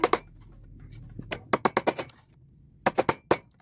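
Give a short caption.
A wood chisel being struck into a timber rail to chop out a joint, in quick clusters of three to five sharp knocks with short pauses between.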